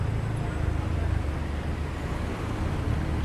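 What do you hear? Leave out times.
Congested city street traffic.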